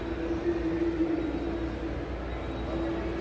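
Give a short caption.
Steady low rumble with a constant hum running through it: the background noise of a large indoor shopping mall, picked up by a phone carried while walking.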